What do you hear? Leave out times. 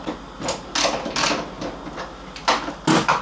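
A wrench loosening the 3/8 bolts on a refrigerator's top door hinge: irregular metal clicks and scrapes.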